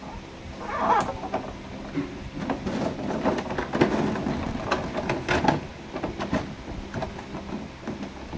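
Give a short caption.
Clear plastic blister trays, tissue paper and bubble wrap being handled and pulled apart, giving irregular crinkling, rustling and clicking in clusters.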